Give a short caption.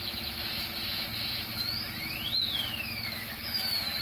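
Diesel engine of a heavily loaded 16-tyre Tata truck running steadily on a steep hairpin climb.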